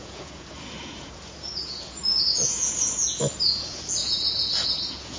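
A songbird singing a quick run of high, clear notes that step up and down in pitch. It starts about two seconds in and lasts about three seconds.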